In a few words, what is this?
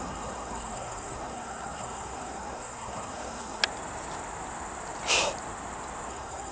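cricket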